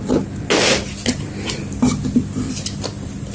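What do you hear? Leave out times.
Small scissors snipping the excess glued napkin paper along the edge of a wooden tray, with paper rustling as the tray is turned.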